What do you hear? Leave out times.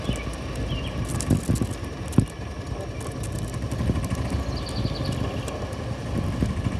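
Golf cart driving along, its motor running steadily under frequent rattles and sharp knocks.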